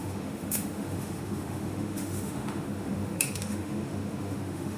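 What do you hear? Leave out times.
A handful of light, spread-out clinks and taps of a steel spoon and small glass bowls against a marble mortar and stone countertop as lime, mint leaves and sugar are added, over a steady low background hum.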